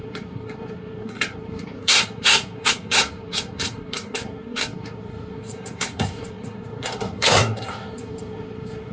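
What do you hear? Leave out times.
A series of sharp, irregular knocks and taps.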